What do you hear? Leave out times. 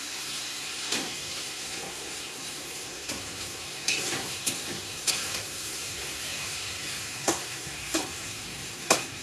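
Pumpkin and fish-head curry sizzling in a metal kadai while a spatula stirs it. The spatula scrapes and clicks against the pan at irregular moments over a steady frying hiss.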